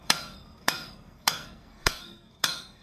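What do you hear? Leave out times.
Hand hammer striking a hot steel bar on the anvil, drawing out a blank for blacksmith's tongs: sharp blows with the anvil ringing.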